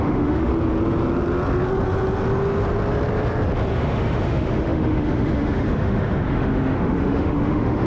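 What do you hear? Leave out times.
Late model stock cars racing on a short oval track: loud V8 engines running hard.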